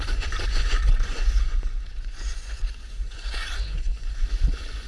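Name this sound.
skis on snow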